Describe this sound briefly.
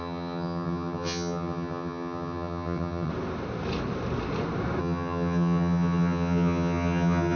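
Cabin sound of a Solaris Urbino 18 III articulated diesel bus under way.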